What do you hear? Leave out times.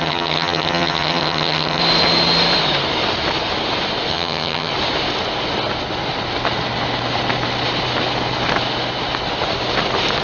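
Honda Goldwing motorcycle engine pulling up through the gears.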